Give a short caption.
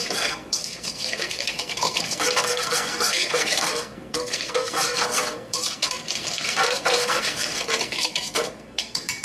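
Wire whisk beating a thin sauce in a stainless steel mixing bowl.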